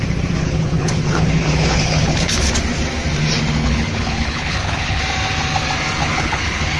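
Desktop computer switched on and running with a steady fan hum, with a few light clicks from its front-panel button and keyboard keys being pressed.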